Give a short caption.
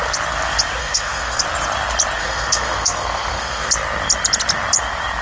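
Wetland wildlife chorus: a steady hazy background chorus with many short, sharp, very high-pitched chirps scattered irregularly throughout, some coming in quick clusters.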